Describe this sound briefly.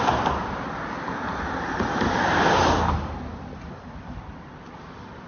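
Road traffic passing close by on the bridge roadway: four cars go by one at a time, each a rising and falling rush of tyres and engine.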